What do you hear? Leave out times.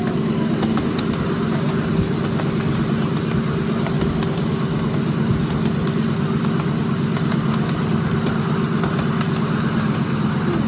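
Ride-on miniature railway train running along its track: the locomotive's small engine drones steadily, with frequent light clicks from the wheels on the rails.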